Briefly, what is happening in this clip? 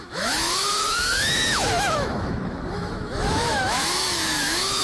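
Brushless motors and propellers of a GEPRC FPV quadcopter whining, heard from its onboard camera.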